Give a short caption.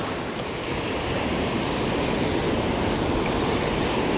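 Ocean surf breaking and washing up a sandy beach: a steady rush of white water that swells a little and never stops.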